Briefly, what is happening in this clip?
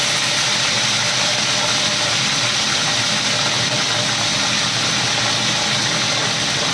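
Raw chicken pieces sizzling and frying in hot ghee in a steel karahi.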